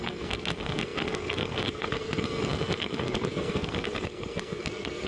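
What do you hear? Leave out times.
Motorcycle engine running at a steady cruising speed, its drone drifting slightly up and down in pitch, under heavy wind rush buffeting the microphone.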